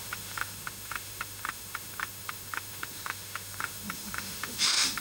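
Steady, quiet ticking at about four ticks a second from the unexploded bomb's clockwork fuse, over a low hum. Near the end there is one loud rush of breath.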